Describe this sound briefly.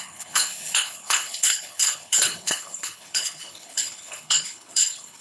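Repeated sharp clinks and taps of utensils against a steel kadai as ginger-garlic paste is spooned in over frying onions.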